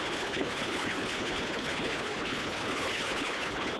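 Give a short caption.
Heavy wind buffeting the microphone of a camera on a bicycle speeding downhill on a gravel road.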